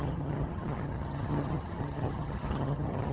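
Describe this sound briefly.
Loud, steady wind buffeting the microphone over the rush and splash of water along the hull of a 28-foot Pearson Triton sloop heeled and moving fast under sail.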